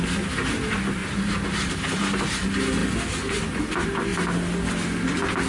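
Light clicks and fabric handling as upholstery buttons are pushed by hand into a crushed-velvet panel, the sharpest click about four seconds in, over a steady low hum.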